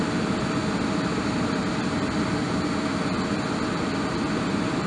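ET41 two-section electric locomotive standing energised under the overhead wire, its auxiliary machinery running with a steady rushing noise and a thin, steady whine.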